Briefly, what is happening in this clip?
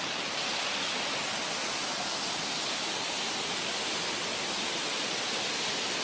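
Mountain creek cascading down a boulder-filled gully.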